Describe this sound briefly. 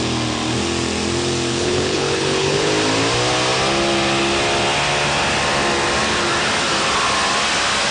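Supercharged engine of a super modified two-wheel-drive pulling truck launching at full throttle.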